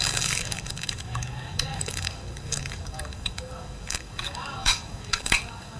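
Plastic bag crinkling briefly, then three sharp plastic clicks near the end as an interchangeable wall-plug head is snapped onto a small power-supply adapter.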